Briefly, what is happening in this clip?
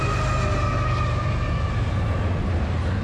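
Double-stack intermodal container freight train passing close by, a steady rumble of its wheels on the rails. Faint drawn-out high tones slowly fall in pitch through it.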